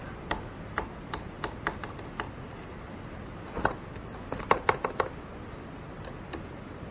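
Laptop keyboard keys pressed one at a time in scattered clicks, with a quick run of several presses about four and a half seconds in.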